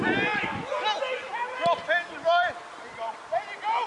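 Footballers on the pitch shouting and calling to each other, with one sharp thud a little under two seconds in, like the goalkeeper kicking the ball upfield.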